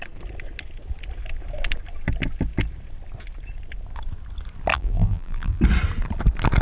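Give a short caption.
Underwater sound picked up through an action camera's housing.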